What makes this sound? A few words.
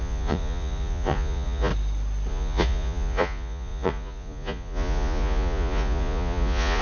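soil tamping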